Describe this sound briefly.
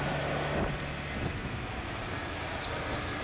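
Steady road traffic and vehicle engine hum.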